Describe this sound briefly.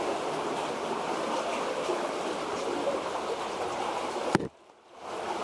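Water of a cave stream running steadily with an even rushing sound.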